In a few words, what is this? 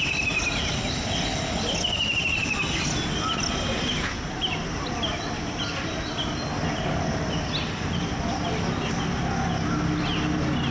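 birds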